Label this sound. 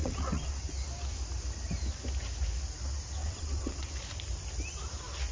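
monkey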